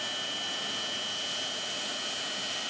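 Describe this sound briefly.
Boeing 737-200's two Pratt & Whitney JT8D turbofan engines running steadily on the ground: a constant jet roar with several high whining tones over it.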